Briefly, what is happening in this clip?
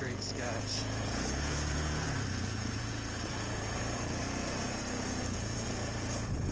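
Yamaha single-cylinder ATV engine running at low revs.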